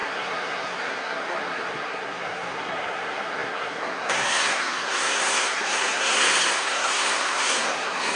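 Jet engines of a Boeing 737-800 airliner on landing approach, a steady rush. About halfway through, a louder, pulsing high hiss joins it.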